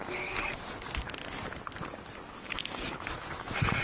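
Fishing reel clicking and ratcheting in irregular runs as a large walleye is played on an ice rod.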